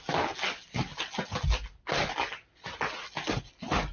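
Plastic wrap crinkling and rustling as it is pulled off by hand, in a quick series of short bursts.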